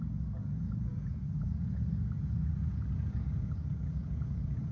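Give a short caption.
Low, steady vehicle engine rumble while idling in stopped traffic.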